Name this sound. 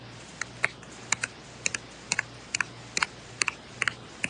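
phone typing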